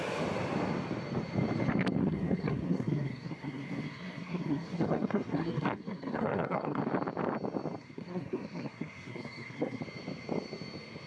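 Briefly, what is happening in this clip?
McDonnell Douglas F-15's twin Pratt & Whitney F100 turbofans on landing approach.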